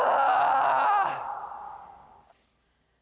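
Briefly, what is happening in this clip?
A person's voice, not words.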